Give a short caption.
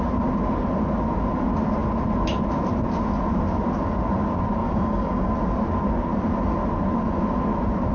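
Steady hum of a stationary 205 series electric train heard from its driver's cab, with a constant whine near 1 kHz and a few faint clicks.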